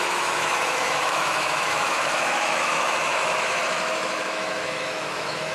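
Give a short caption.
John Deere 8320 tractor's six-cylinder diesel engine running as the tractor drives.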